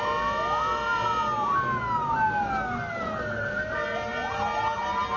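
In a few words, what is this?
siren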